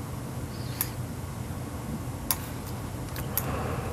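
A handful of faint computer mouse clicks, irregularly spaced, over near-silent room tone.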